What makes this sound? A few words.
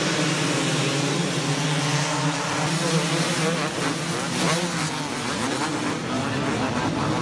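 motocross bikes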